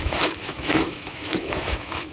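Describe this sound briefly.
Footsteps through forest litter: leaves and twigs rustling and crunching underfoot, faint and irregular.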